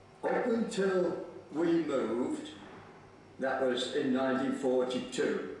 Defford SIGINT enclave and National Trust hist centre - 2009-03-26 174238 Defford airfield hist centre